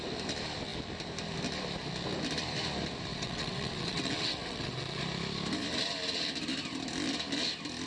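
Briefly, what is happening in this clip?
Dirt bike engine heard close up from the rider's own bike, revving up and down over and over as it accelerates and shifts around a motocross track, with other bikes running nearby.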